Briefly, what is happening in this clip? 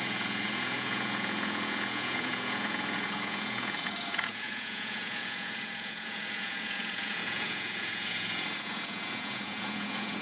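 Parkside PTBMOD 710 B2 bench pillar drill running at about 1340 rpm while a 6 mm twist bit cuts through the roughly 1 mm steel wall of a tubular box spanner: a steady motor hum and whine with metal-cutting noise.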